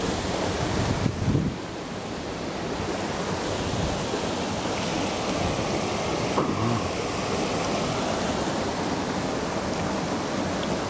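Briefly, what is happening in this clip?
Steady rush of water from a creek waterfall, an even hiss-like roar.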